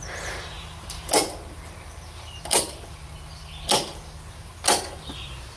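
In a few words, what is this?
circuit breaker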